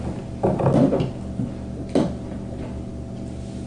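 Knocks and clatter of laminated particleboard furniture panels and metal screw bolts being handled during assembly: a quick run of knocks and rattles about a second in, then one sharp knock a second later.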